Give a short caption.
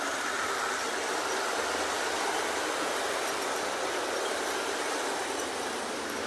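Hornby OO-gauge model steam locomotive, an LMS Patriot Class, running round the track hauling five coaches.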